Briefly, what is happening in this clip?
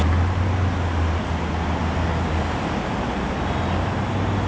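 Road traffic on a busy city street: car engines running in slow-moving traffic, with a steady low engine hum.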